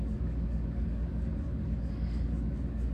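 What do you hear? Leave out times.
Steady low hum made of several evenly spaced low tones, with a faint hiss above it and no distinct events.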